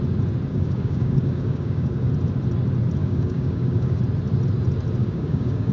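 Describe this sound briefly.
Steady low drone of a car driving at highway speed, heard from inside the cabin.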